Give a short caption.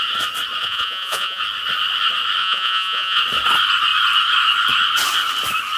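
A dense, steady chorus of calling creatures in two high pitches, unbroken throughout, with the dull chops of a hoe striking soil now and then.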